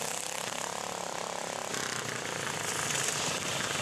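Small garden tractor engines running hard as the tractors race around a dirt track, with the engine note rising and falling as one passes close by.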